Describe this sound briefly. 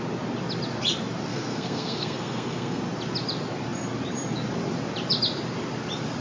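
Small songbirds chirping.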